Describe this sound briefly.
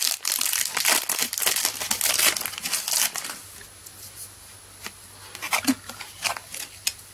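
Foil trading-card packet being torn open and crinkled in the hands.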